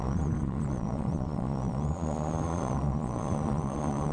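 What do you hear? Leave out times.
A car driving along a road: a steady rumble of tyres and engine.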